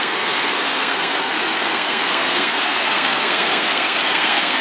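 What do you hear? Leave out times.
Water pouring over a concrete dam spillway and churning in the pool below: a loud, steady rush of falling and tumbling water.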